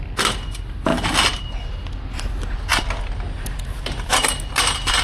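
Several sharp metallic clanks and rattles, about five in all, some followed by a brief ringing tone, over a steady low hum.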